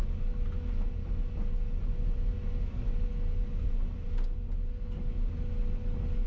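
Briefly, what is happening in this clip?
Volvo EC220 excavator's diesel engine and hydraulics running steadily under work, heard from inside the cab: a constant low rumble with a steady whine over it.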